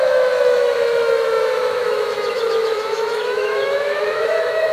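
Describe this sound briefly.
Outdoor tornado warning siren wailing: its pitch rises quickly.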